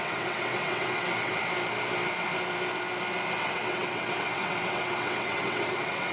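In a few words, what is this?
drill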